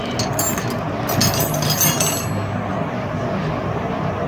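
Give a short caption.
Metal kara bracelets clinking against one another as they are handled in a pile.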